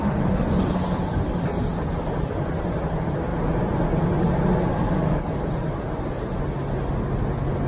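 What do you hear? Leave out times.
Car driving on city streets: steady engine hum and tyre and road noise.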